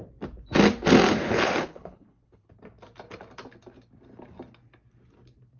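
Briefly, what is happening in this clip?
Clicks and clatter of tools and plastic housing parts while bolts and covers come off a Westinghouse iGen4500DF inverter generator.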